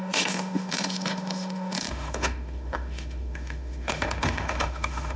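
Computer keyboard typing: sharp key clicks in short, irregular runs over a steady low hum.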